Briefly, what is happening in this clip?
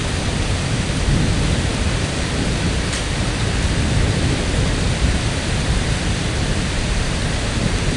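Rain falling steadily through a thunderstorm.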